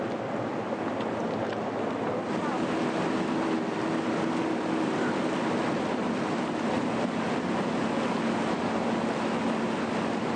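River passenger boat under way: its engine running steadily, with water rushing past the hull and wind on the microphone. The low engine hum grows a little louder about two and a half seconds in.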